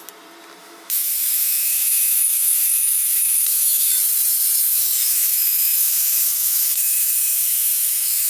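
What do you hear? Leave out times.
Hand work on a metal gas can: light scraping and rubbing strokes with scattered clicks.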